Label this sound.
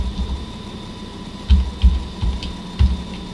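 keyboard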